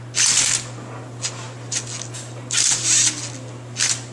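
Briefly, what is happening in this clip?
Lego Mindstorms robot's servo motors whirring in short, irregular bursts as its arms grip, flip and turn a Rubik's cube, the cube's plastic layers rasping as they rotate.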